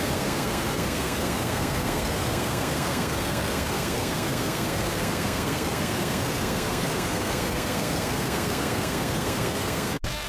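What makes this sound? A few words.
static hiss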